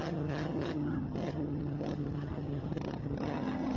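Racing ATV engine revving hard, its pitch climbing and dropping again and again as the throttle is worked over the bumps. Short sharp clatters come through it, with a cluster of them about three seconds in.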